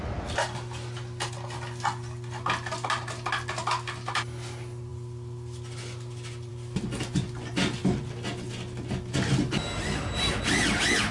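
Small clicks and taps of a screwdriver and wires being worked into a GFCI outlet and plastic electrical box, over a steady low hum. Near the end a cordless drill runs in short spurts with a thin high whine, driving the outlet's mounting screws.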